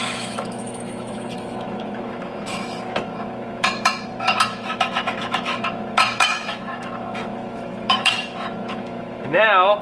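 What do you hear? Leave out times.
Drill press motor running steadily while the bit cuts a hole through a brass knife-guard bar.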